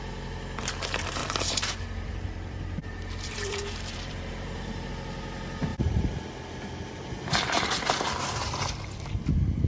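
A car tyre rolling over a row of mandarin oranges, bursting them in crackling, squelching crunches over a steady low engine hum, then crushing a row of pineapples in a second loud crunching burst near the end.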